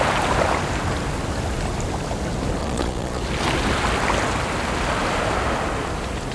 頭城鎮大里里, Yilan County - sound of the waves
Sound of the waves
Zoom H6 MS mic + Rode NT4